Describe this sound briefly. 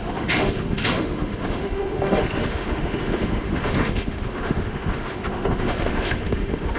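Wind rushing over the microphone and an alpine mountain coaster cart's wheels rumbling along its tubular steel rails, with frequent short, sharp clacks as it runs.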